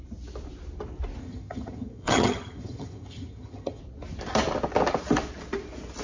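Cardboard packaging being handled: a sharp knock about two seconds in, the loudest sound, then another knock a couple of seconds later followed by a quick run of lighter taps and scrapes.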